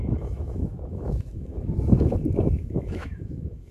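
Wind buffeting the microphone in uneven low gusts, with footsteps in loose sand. The noise is heaviest about two seconds in.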